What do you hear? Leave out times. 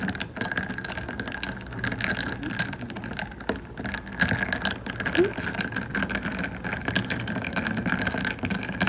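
Ice cubes clinking against the inside of a ceramic mug of iced coffee as a metal spoon stirs them.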